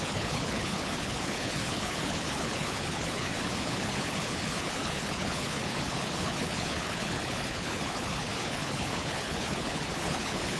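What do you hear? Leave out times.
Floodwater pouring over a waterfall into a swollen, churning river: a loud, steady rushing with no breaks.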